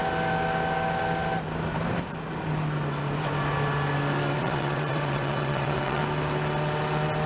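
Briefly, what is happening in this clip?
Open-wheel race car engine heard on board at racing speed, its pitch climbing steadily as it pulls through the gears.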